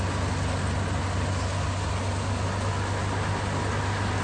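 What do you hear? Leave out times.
Soybean thresher running steadily: a constant low hum with an even rushing noise over it, while dry soybean plants are fed into it.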